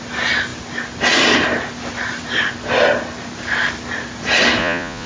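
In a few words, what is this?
breathing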